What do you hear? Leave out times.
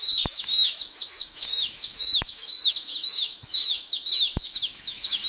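A brood of day-old chicks peeping continuously, many high-pitched peeps overlapping.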